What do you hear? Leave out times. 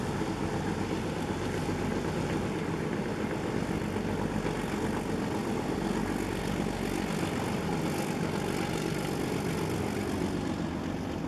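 Diesel locomotive hauling a passenger train past.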